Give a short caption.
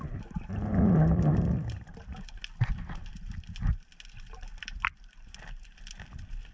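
Underwater sound picked up through a camera housing.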